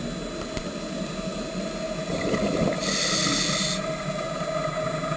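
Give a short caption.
Scuba regulator breathing heard underwater.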